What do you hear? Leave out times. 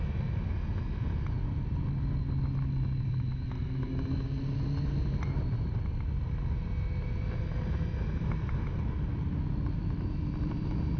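Triumph Street Triple's inline three-cylinder engine running under way, its revs rising and falling several times through the bends, with a heavy rush of wind noise underneath.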